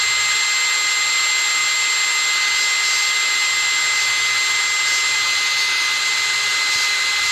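Electric drill running at a steady high-pitched whine while drilling out the cap over a carburetor pilot (idle mixture) screw on a Yamaha XVS1100 carburetor, dipping briefly in speed right at the end.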